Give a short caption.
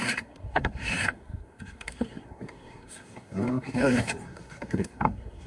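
Draw knife shaving a black locust peg blank clamped in a shave horse.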